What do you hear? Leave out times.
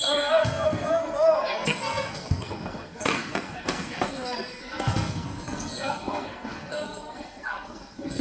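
Futsal ball being kicked and bouncing on a tiled indoor court, many sharp knocks scattered through the play, echoing in a large hall. Players' shouts and calls mix in.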